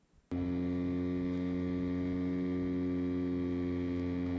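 A small boat's motor running at a steady, unchanging pitch, starting abruptly about half a second in.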